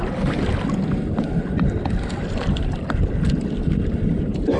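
Strong sea current washing and lapping against the hull and bamboo outrigger of a small outrigger fishing canoe, a steady wash with some wind on the microphone.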